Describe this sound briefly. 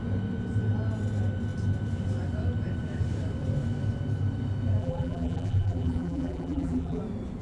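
Berlin S-Bahn class 484 electric multiple unit braking to a stop, its drive whine falling in pitch and dying away, over a steady low hum. At the platform its doors open with a series of beeps.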